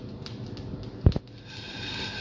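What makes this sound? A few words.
frying pan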